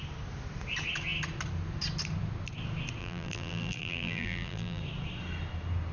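Small birds chirping: a quick run of sharp, high chirps in the first few seconds, with short high calls in between, over a low steady hum.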